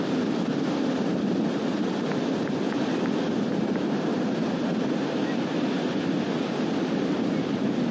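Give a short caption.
Ocean surf breaking on a beach: a continuous, steady rushing wash of waves.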